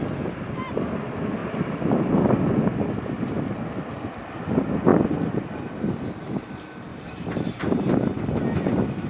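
Airbus A380's four turbofan engines rumbling as the airliner flies overhead, an uneven roar that swells and fades several times, with a few harsher crackles near the end.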